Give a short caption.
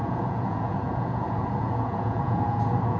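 Train driving simulator's running sound: an electric train's steady rumble and motor tones, played through the cab's speakers while the train picks up speed.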